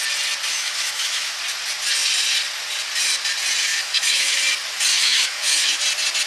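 Angle grinder grinding steel: the disc takes off the small collar of metal left on a tube by flow drilling. Its grinding hiss comes and goes in short surges over a faint steady motor whine.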